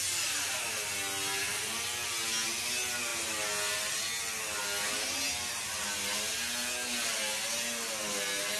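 Compressed air hissing steadily from a paint spray gun, starting just after the beginning. Under it is a motor hum whose pitch wavers up and down about once a second.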